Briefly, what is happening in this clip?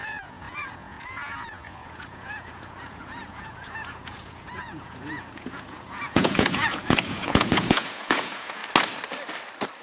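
A large flock of snow geese calls continuously, a dense chorus of honks.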